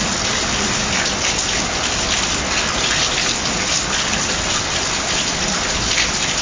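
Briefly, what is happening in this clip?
Steady rain falling: an even hiss dotted with the small taps of individual drops.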